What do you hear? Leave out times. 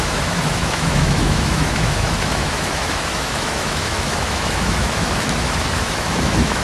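Steady heavy rain in a thunderstorm.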